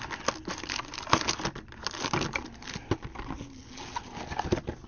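Foil-wrapped trading-card pack and the cardboard Panini Obsidian box and insert being handled: irregular crinkling with light clicks and scrapes as the pack is lifted out of the box.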